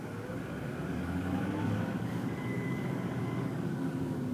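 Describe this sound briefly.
Street traffic heard from inside a car's cabin in a traffic jam.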